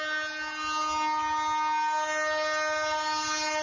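Electric locomotive's horn sounding one long, steady blast as the train approaches.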